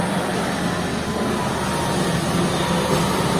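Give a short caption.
Hitachi EX200 excavator's diesel engine running steadily with a hydraulic whine.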